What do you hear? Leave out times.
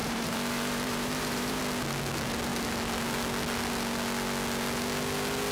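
2009 Yamaha R1's crossplane inline-four engine and exhaust under way at road speed, its note holding, slowly rising and dropping back several times as the throttle and gears change, over a steady rush of wind.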